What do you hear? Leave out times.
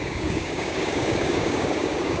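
Surf washing on the Sea of Azov shore, a steady rushing that swells and eases, with wind buffeting the microphone in low rumbles.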